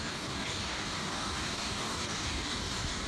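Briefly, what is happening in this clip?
Hurricane Irma's wind and heavy rain, a steady rushing noise with the wind buffeting the microphone.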